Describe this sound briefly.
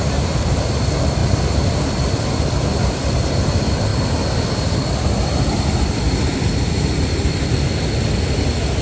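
Steady, loud rush of falling water, such as a spring-fed waterfall or cascade pouring down, with a thin steady high tone over it.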